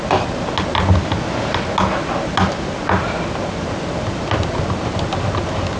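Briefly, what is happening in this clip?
Scattered light clicks and taps of a precision screwdriver turning out the small screws of a laptop screen's metal hinge bracket, with the plastic screen frame knocking and shifting in the hand.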